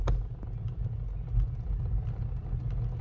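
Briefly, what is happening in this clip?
Low, fluctuating rumble of wind and road noise on the microphone of a camera carried on a moving bicycle.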